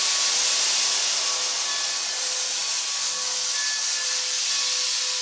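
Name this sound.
steam locomotive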